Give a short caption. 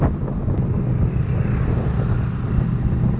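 Motorcycle engine running steadily at slow cruising speed, with wind and road noise.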